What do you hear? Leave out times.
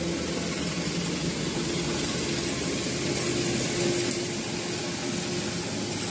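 Diesel locomotive hauling a freight train of green cargo wagons passing close by.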